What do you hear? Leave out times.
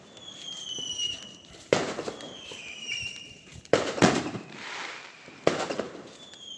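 New Year fireworks going off in the distance.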